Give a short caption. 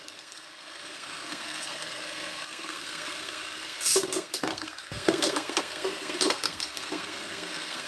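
Two Beyblade spinning tops whirring in a plastic stadium, with repeated sharp plastic clacks as they collide.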